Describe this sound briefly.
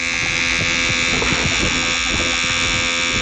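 Electric suction pump of a Revomadic smart cupping cup running with a steady hum.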